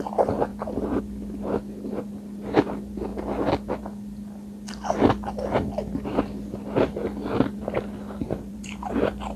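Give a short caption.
Refrozen shave ice being bitten and chewed.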